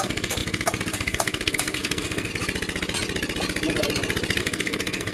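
An engine at the borewell drilling site running steadily at a fast, even beat, with a few light ticks in the first two seconds.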